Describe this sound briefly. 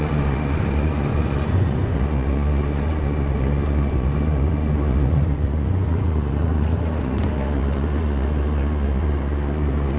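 Train running past at close range: a steady loud rumble with a low hum that shifts in pitch now and then.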